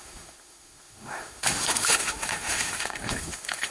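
Handling noise of a body-worn camera being taken off: clothing rustling and sharp knocks and scrapes against the microphone, starting about one and a half seconds in after a quiet start.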